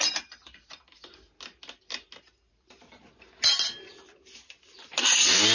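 Metallic clinks and ticks as a diamond cutting disc is fitted onto an angle grinder, with a sharp click about three and a half seconds in. Then, about five seconds in, the grinder is switched on and runs loudly, its motor pitch rising and then falling. The owner finds the new disc is not balanced correctly.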